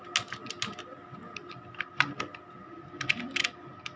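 Computer keyboard being typed on: irregular key clicks, with several in quick succession near the end.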